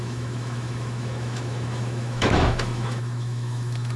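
A door banging shut once, about two and a half seconds in, over a steady low electrical hum.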